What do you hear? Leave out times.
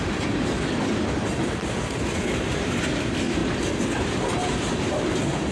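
Freight train cars rolling past close by: a loud, steady rumble of steel wheels on the rails, with a few brief faint squeals from the wheels.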